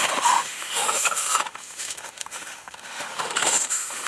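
Plastic toy trucks being handled on concrete and small stones: scattered clicks, knocks and scrapes.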